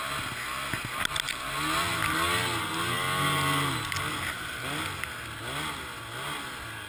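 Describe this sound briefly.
Ski-Doo 800 E-TEC XRS snowmobile's two-stroke twin engine running and revving up and down while riding through deep snow, with a few sharp knocks along the way.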